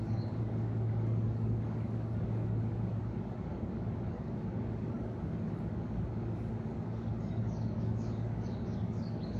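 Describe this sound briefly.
Sotetsu 8000-series electric train standing at a platform, its equipment giving a steady low hum.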